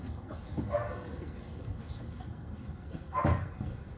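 Young border collie giving two short barks, one about a second in and a louder one near the end.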